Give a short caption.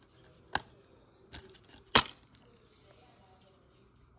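Plastic DVD keep case being handled, opened and snapped shut.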